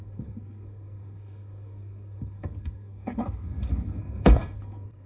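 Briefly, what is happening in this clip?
Kitchen drawer of utensils being opened and rummaged through and a tea towel pulled out, with clatter and rustling.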